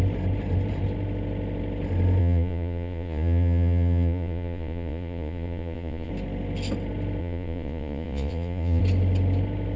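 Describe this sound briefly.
Yanmar ViO57 mini excavator's diesel engine running, heard from inside the cab.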